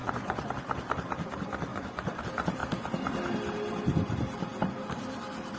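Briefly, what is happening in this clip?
A fingertip rubbing along the lines of a paper book page, a long run of small rapid ticks.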